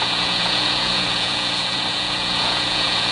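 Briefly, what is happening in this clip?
Steady hiss and low hum of an old police dispatch tape recording during a long silence on the radio channel.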